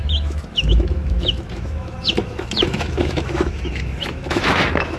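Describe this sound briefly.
Rhode Island Red chicks peeping: many short, high, falling cheeps scattered throughout.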